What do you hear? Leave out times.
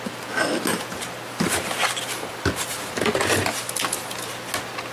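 Scattered light clicks and knocks of a plastic laptop display assembly and its plastic hinge cover being handled and turned over by hand.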